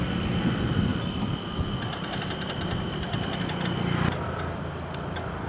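Motorcycle engine idling steadily at a low level, with a faint, thin high tone behind it that stops about four seconds in.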